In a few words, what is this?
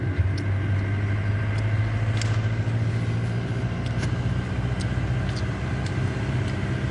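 car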